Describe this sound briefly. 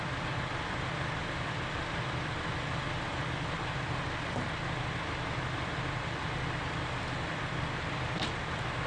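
Electric slurry pump in a liquid-manure pit running with a steady low hum.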